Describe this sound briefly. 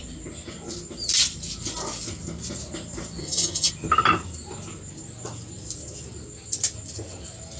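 Scattered sharp clicks and taps of a small kitchen knife and shallot and garlic cloves being handled and set down during peeling by hand.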